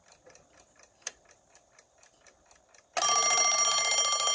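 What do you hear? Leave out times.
Westclox Big Ben Loud Alarm wind-up clock ticking faintly.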